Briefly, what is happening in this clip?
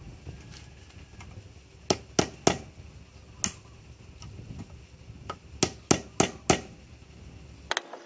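Hammer tapping a chisel or punch against the hard resin casing of a motorcycle DC ignition coil held in a steel vise, chipping it open: sharp irregular taps, some in quick runs of three or four, over a steady low background noise.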